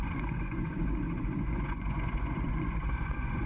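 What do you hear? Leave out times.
Motorcycle engine running steadily at road speed, heard from a camera mounted on the bike, with wind rushing past.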